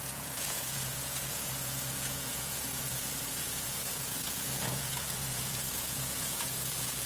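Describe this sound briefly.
John Deere 3720 compact tractor's three-cylinder diesel engine running steadily under load while driving a Fehrenbach Bingo 1.60 flail mower, its spinning rotor chopping tall grass with a steady hiss over the engine.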